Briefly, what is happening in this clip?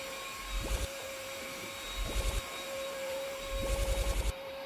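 Denpoo HR-8003 vacuum cleaner switched on.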